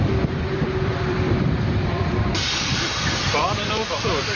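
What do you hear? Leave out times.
Loud steady rumble and hiss of wind on the microphone mixed with road traffic crossing a steel truss bridge.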